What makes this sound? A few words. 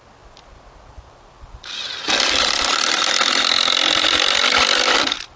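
cordless drill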